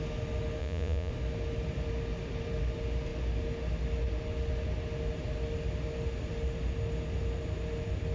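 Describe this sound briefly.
Cabin sound of an Embraer 175 taxiing: its General Electric CF34-8E turbofans running at idle, a steady whine over a low rumble.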